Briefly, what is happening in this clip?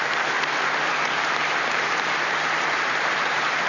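A large crowd of parliament members applauding steadily without a break: a long standing ovation at the close of a speech.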